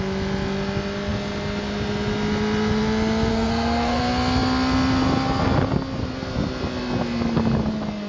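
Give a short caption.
Sport motorcycle engine heard onboard at speed on a race track, with wind rushing over the microphone.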